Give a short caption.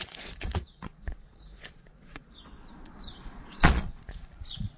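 Dodge Charger trunk being worked.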